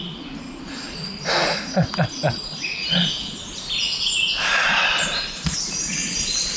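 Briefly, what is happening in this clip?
Forest birdsong, many small birds chirping and calling, with a few deep breathy sighs from a person now and then.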